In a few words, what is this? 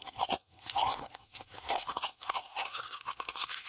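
slime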